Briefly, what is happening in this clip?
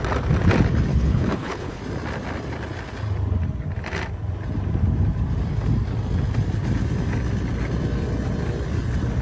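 Motorcycle engine running steadily while riding over an unpaved dirt road, with a steady low hum under rough road and wind noise.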